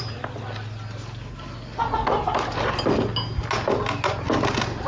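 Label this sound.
rooster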